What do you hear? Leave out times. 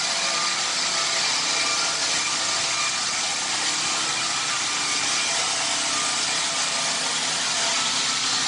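Lägler Hummel drum sander running and sanding a rift red oak hardwood floor: a steady motor whine over the rasping hiss of the abrasive drum on the wood.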